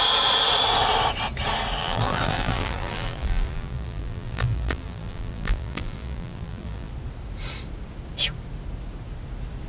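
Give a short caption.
A person sighs heavily.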